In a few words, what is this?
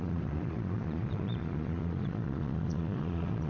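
duck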